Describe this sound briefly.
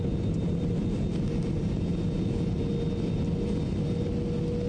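Steady cabin noise of a jet airliner in flight: a loud, even rush of engines and airflow with a constant hum running through it.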